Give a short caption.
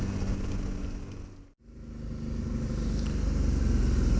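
Suzuki V-Strom DL650's V-twin engine running, with road noise, heard from on board the motorcycle.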